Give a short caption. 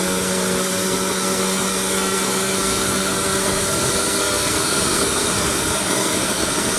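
Yamaha FZ6R motorcycle's 600 cc inline-four engine running steadily under a loud hiss of wind and road noise.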